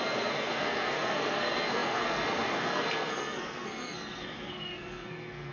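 Revair reverse hair dryer running on its cool setting: a steady rush of suction air with a high whine. About two and a half seconds in it is switched off, and the motor spins down with a falling whine.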